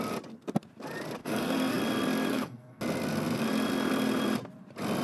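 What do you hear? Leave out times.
Electric home sewing machine stitching a seam in about four runs, stopping briefly between them.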